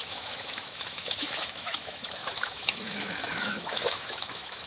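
A herd of pigs wading and rooting in a flooded, muddy paddy: water splashing and sloshing, with many small scattered clicks.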